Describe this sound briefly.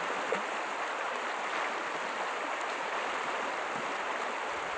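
Steady rush of the Rio Grande's flowing water rippling past the bank.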